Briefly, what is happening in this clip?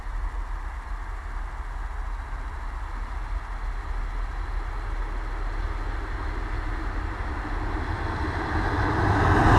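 MÁV class V43 ('Szili') electric locomotive hauling an Intercity train passing close by.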